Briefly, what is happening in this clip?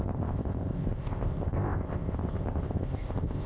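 Loud, steady wind buffeting the microphone while riding at speed, heaviest in the low end, with no clear engine note showing through.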